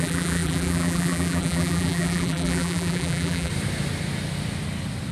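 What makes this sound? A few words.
vehicle engine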